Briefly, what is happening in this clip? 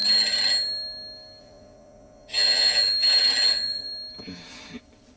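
Rotary desk telephone ringing in a double-ring pattern.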